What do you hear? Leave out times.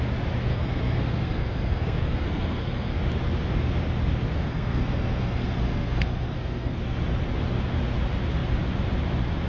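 Steady, even rushing noise of the city heard from high above the streets, with a low hum underneath.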